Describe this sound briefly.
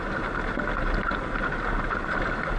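Surron Light Bee X electric dirt bike riding over a rough desert track: a steady rush of tyre and riding noise with a faint motor whine that drifts in pitch, and scattered sharp clicks and knocks.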